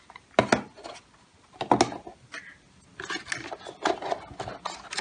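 Hands handling a cardboard box and its paper inserts: a few separate light taps and clicks, then a longer run of rustling and scraping in the second half.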